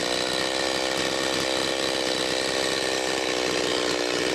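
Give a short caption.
Chainsaw running and cutting into a rotten, hollow log.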